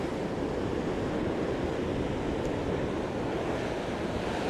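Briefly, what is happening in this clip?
Heavy sea surf churning and breaking against the rocks below, a steady loud rush of water, with wind buffeting the microphone.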